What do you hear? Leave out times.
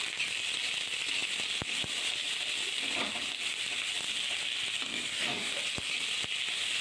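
Sliced onions frying in hot oil in a metal kadai, a steady sizzle, with a few sharp clicks of a metal spatula against the pan as they are stirred.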